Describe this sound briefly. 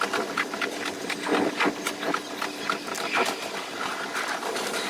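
JR West 283 series limited express train running, heard from the cab and played back fast. It is a quick, continuous rattling clatter of wheels over rail joints and points over a steady hum.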